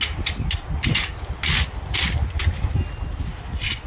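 A rake's tines scraping and dragging through wet concrete in quick, irregular strokes, several a second, as the concrete of a footing is spread and levelled.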